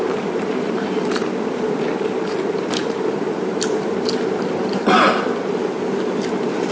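Elderly woman chewing, with faint scattered crunches, then one short, loud cough about four and a half seconds in.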